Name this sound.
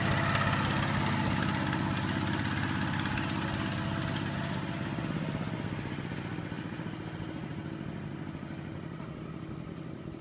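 tractor engine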